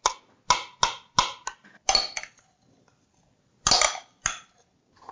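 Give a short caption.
Metal spoon clinking and scraping against a small glass beaker while cream is scraped out into a plastic jar.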